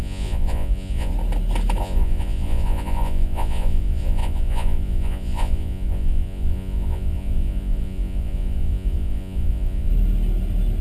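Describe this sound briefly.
Porsche 911 GT3 R race car's flat-six engine heard onboard, running steadily under load on track.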